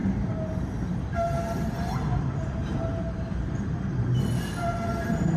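PATH rapid-transit train of PA5 cars rolling slowly through the station, wheels rumbling on the rails, with short high squeals from the wheels coming and going several times, loudest near the end.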